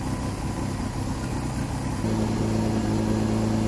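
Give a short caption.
Volvo Penta 4.3GL V6 boat engine running steadily at low speed on a test run after its alarm temperature sensor was replaced.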